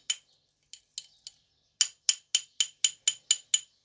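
A spoon knocking against the inside of a cut-glass tumbler while stirring a thick paste, making sharp, ringing glassy clinks. Two at the start and a few faint ones are followed by a quick run of about eight, roughly four a second, from about two seconds in.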